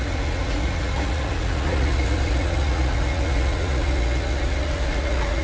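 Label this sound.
car engine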